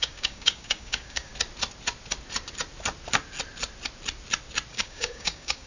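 A small ink sponge dabbing ink onto the edges of a cardstock layer: quick, even taps, about six a second.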